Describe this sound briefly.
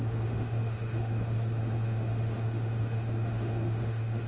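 Motorboat engine running steadily at towing speed, a constant low drone, over the rush of water churning in the wake.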